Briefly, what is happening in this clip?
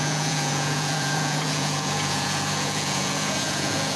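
Mild-steel tube mill running: a steady machine hum from its drive and forming rolls.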